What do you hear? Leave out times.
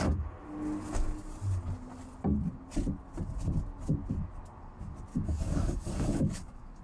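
Timber batten being handled and fitted into a wooden roof frame: repeated knocks of wood on wood.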